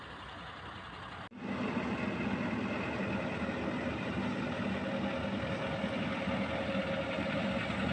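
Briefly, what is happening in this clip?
Diesel engines of heavy road-building machinery running, in three separate clips. First a faint, steady idle of a JCB backhoe loader.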